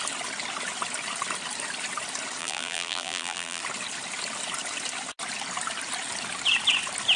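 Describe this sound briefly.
Steady trickling rush of flowing water.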